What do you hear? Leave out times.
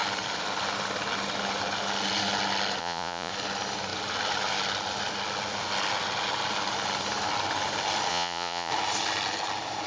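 Helicopter hovering close by: loud, steady rotor and engine noise with a low, even hum.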